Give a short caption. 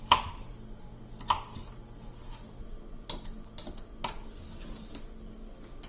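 Chef's knife chopping vegetables on a plastic cutting board: irregular sharp knocks of the blade on the board.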